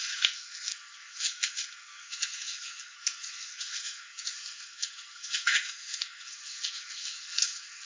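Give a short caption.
Pink fluffy slime with foam beads being pressed and kneaded by hand on a hard surface, giving a stream of irregular wet crackles and squishes.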